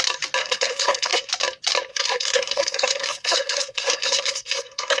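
Small white plastic jar shaken rapidly by hand, the two drawing entries inside rattling against its walls in a quick, irregular run of clicks.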